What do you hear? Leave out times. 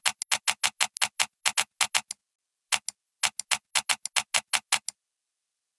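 Computer mouse scroll wheel clicking as it is turned.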